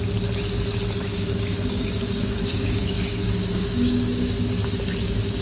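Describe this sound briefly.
Lush bath bomb fizzing as it dissolves in bath water: a faint, steady hiss of bubbles with many tiny crackles.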